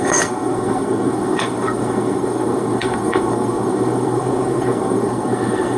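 Metal hole saw parts clinking as they are handled and set down on a workbench: two sharp clinks right at the start, then a few light ticks, over a steady low hum.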